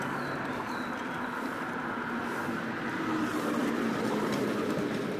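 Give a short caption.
City street traffic: a steady rumble of passing vehicles.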